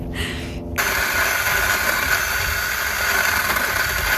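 Craftsman 10-inch electric chainsaw running steadily with a high whine, coming in abruptly about a second in.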